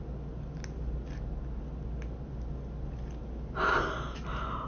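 A few faint soft clicks as slime is pressed down into its plastic tub. About four seconds in comes a sharp gasp of surprise, then a shorter second breath.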